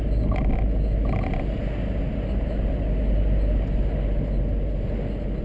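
Steady road and engine rumble inside a moving car's cabin, with tyre noise on the asphalt.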